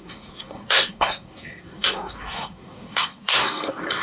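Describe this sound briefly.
A spoon scraping and knocking against a cast-iron skillet while a thick ground turkey mixture is stirred, in short irregular strokes.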